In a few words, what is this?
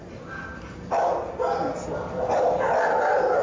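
dogs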